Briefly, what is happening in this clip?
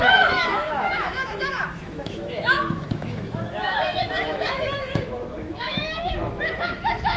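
Several voices calling and shouting over one another during play on an outdoor football pitch, with no clear words.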